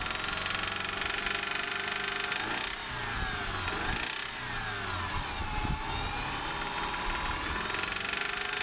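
2005 Subaru Outback's 2.5-litre flat-four engine running with a steady knock, its pitch dipping and rising a few times in the middle; the knock is a failed connecting-rod bearing, and the engine needs replacing.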